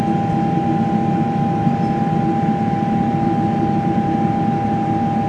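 Steady cabin noise of a Boeing 777-200 in flight, heard from inside the cabin near the wing: an even rush of engine and airflow with one steady high tone running through it.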